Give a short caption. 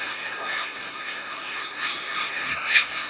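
A flock of gulls calling over the sea, many voices overlapping in quick, repeated pitched cries.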